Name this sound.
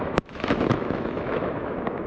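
fireworks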